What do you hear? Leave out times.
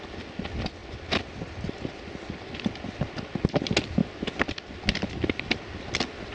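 Footsteps crunching on railway track ballast gravel, an irregular series of sharp crunches as someone walks along the track.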